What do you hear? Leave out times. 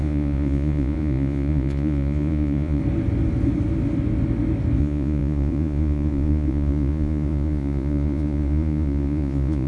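Steady rumble of engine and airflow noise inside a passenger aircraft cabin in flight, with a faint steady hum above it.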